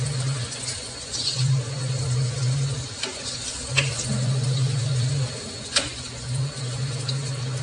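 Chicken pieces simmering in broth in a nonstick pan while a spatula stirs them, with a few sharp taps and scrapes of the spatula against the pan. A low hum comes and goes several times.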